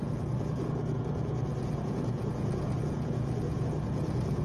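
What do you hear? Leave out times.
Metal lathe running steadily with a low hum, its chuck spinning a steel threading-die blank against a tool bit.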